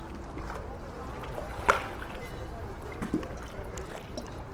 Novigrad, Croatia - three round and two square holes
sounds of sea and night walkers